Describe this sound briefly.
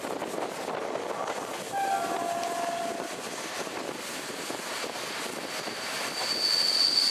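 Passenger train running on the track, heard from an open carriage window: a steady rumble and rattle of the wheels on the rails.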